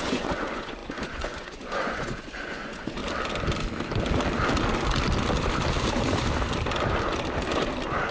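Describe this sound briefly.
Wind buffeting the microphone of a mountain bike descending a dirt and gravel trail, with tyre noise on the dirt and the bike rattling over bumps.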